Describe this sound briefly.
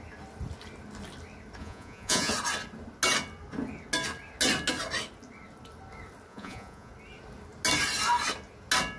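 A metal spatula scraping and knocking against a metal wok while stirring ridge gourd pieces into a boiling curry.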